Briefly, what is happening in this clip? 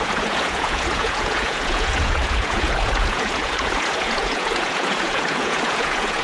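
Shallow burn running over stones, a steady rush of flowing water.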